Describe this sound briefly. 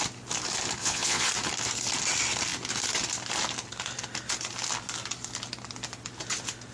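Clear plastic bag being torn open by hand, crinkling and tearing.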